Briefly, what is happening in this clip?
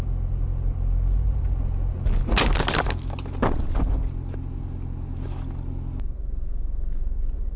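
A car's engine drones steadily and low inside the cabin.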